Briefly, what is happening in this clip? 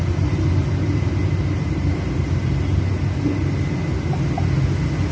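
A steady low rumble, with a faint thin whine held steady high above it.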